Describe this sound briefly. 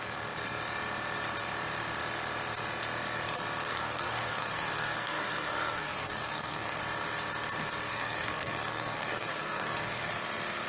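Small model horizontal mill steam engines running steadily, a fast even mechanical whir with a constant high hiss.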